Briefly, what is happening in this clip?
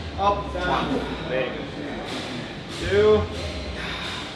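Indistinct voices over a steady low hum, with two short, louder vocal sounds.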